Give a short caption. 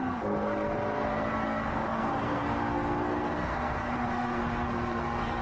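Honda S2000's four-cylinder engine accelerating hard at high revs, its pitch climbing in third gear.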